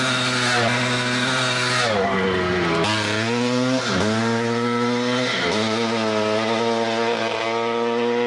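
Dirt bike engine revving hard as it rides past on a gravel road, its pitch dropping and climbing back again several times.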